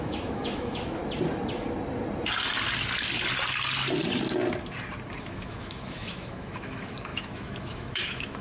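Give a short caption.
Kitchen tap water running into a stainless-steel sink and over a grapefruit held in a steel bowl.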